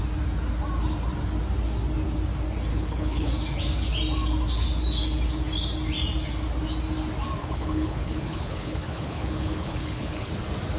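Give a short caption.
Outdoor ambience: a steady low rumble with bouts of quick, high chirping from birds, over a faint steady insect-like whine.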